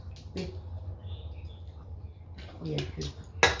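Crab-leg shells being twisted and snapped apart by hand, giving a few sharp cracks with pauses between, the sharpest near the end. A steady low hum runs underneath.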